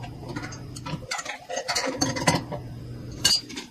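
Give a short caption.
Irregular metallic clicks and clinks of hand assembly: a hand tool working at the blade hub of a 30-inch pedestal shop fan as the blades are fitted and fastened.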